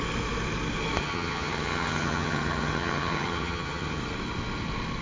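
Bear electric egg cooker with its water boiling on the stainless steel heating plate to steam the eggs: a steady boiling, steaming noise, picked up close by a microphone set against the cooker's base.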